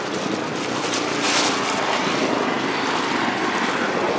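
A steady, even drone of a distant engine.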